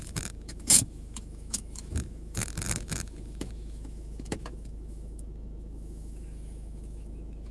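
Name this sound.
car engine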